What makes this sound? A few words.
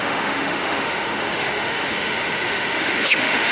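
sparrow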